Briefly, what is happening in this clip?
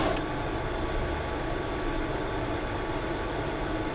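Old slide projector running with a steady fan hum and hiss.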